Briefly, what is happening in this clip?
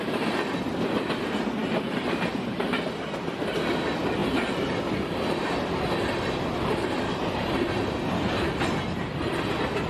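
BNSF freight train passing close by.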